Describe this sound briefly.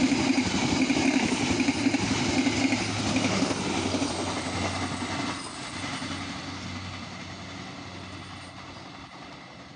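Argo Cheribon passenger train, hauled by a diesel-electric locomotive, passing at speed. The locomotive's engine hum grows as it approaches.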